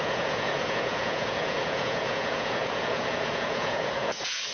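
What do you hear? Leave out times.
Bangladesh Railway diesel locomotive moving slowly along the track, its engine running with a steady drone.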